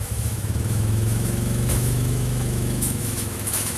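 A motor engine running with a low, steady hum that swells about half a second in and eases off near the end, with a single sharp click about two seconds in.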